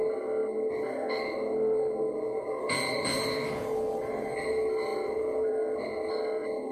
R. Marquês de Ávila e Bolama, Covilhã, Portugal - Antenna dystopian feed
Workshop Criação de paisagens sonoras para documentário
21 March 2018, 17:47